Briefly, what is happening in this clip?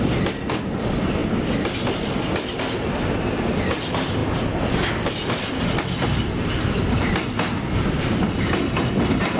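A freight train of container flat wagons rolling past at close range: a steady, loud rumble of wheels on rail with frequent clicks and clacks.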